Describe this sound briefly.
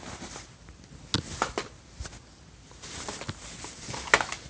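A person exhaling a breath of smoke.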